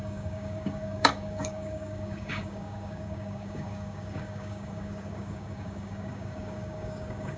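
Steady low hum of a kitchen appliance with a faint high tone over it, broken by one sharp click about a second in and a couple of faint taps.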